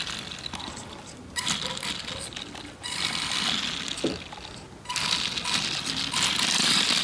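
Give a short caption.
Homemade RC car's small geared DC motor whirring, with its plastic gears and rubber wheels rattling over concrete paving tiles. The sound starts and stops in bursts as the throttle is worked.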